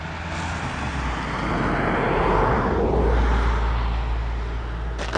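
A car driving past on a wet, slushy road, its tyre noise swelling to a peak about two and a half seconds in and then fading, over a steady low hum. Near the end come a few sharp crunches of footsteps in snow.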